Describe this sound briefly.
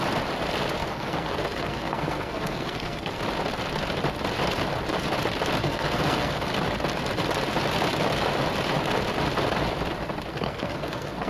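Heavy rain pattering steadily on a car, a dense hiss of countless drop strikes.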